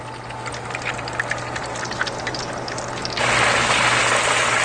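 Breaded perch fillets deep-frying in oil at about 360 °F in an electric fryer pot: a steady sizzle with scattered crackles and pops, which turns abruptly louder and denser about three and a half seconds in.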